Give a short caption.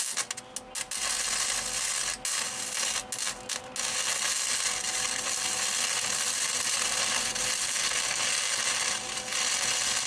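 Wire-feed (MIG) welder arc crackling as a bead is run inside a nut to weld it onto a broken bolt stub. It starts in a few short stuttering bursts.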